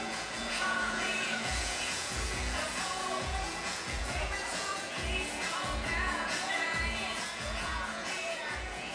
Muay Thai fighting part 2 in CM Boxing Stadium